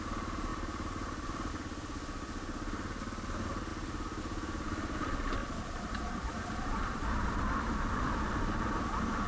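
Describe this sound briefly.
Suzuki DR650's single-cylinder engine running at a steady pace while the bike is ridden along a gravel road, with a continuous low rumble beneath it.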